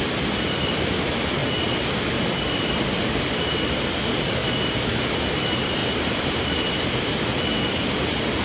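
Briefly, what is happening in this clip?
Steady rushing noise with a high, faintly pulsing buzz above it.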